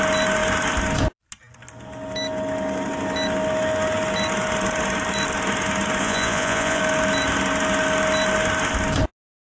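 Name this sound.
sound effect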